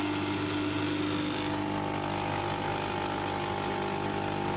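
De'Longhi pump espresso machine running its pump with a steady buzz, building pressure before the espresso starts to run. A higher whine joins the buzz about two seconds in.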